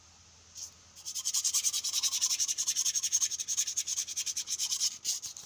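Rapid back-and-forth rubbing on metal, starting about half a second in and stopping near the end: the cylinder bore of a Caterpillar 3512 engine block being scrubbed clean to prepare it for a new liner.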